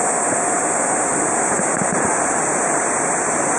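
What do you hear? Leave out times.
Steady rushing of the Jōganji River flowing past the station, with a few brief sharp clicks.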